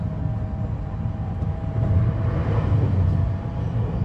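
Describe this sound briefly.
Onboard running sound of a JR West 225 series 5100 subseries electric train with Toshiba IGBT inverter, heard from inside motor car MoHa 224-5136. A steady low rumble of wheels on rail runs throughout, with occasional knocks from rail joints.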